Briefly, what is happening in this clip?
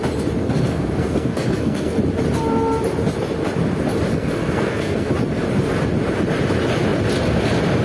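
A train running along the track: a steady, loud rumble of wheels on rails with clickety-clack over the rail joints.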